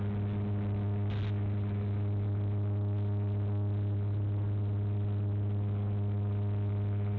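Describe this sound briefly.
Turboprop plane's propellers and engines heard from inside the cabin at takeoff power during lift-off and climb.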